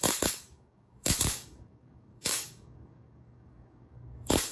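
Spark gap of a homemade high-voltage EMP pulse generator firing: sharp snapping cracks in four short bursts, each of one to a few snaps, with a longer pause before the last. Each snap is a high-voltage discharge across the gap, which sends the pulse into the coil.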